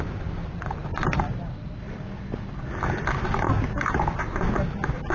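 Irregular crunching and clicking, close to the microphone, growing busier about halfway through.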